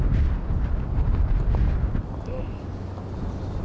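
Wind buffeting the microphone outdoors: a steady low rumble that eases a little in the second half.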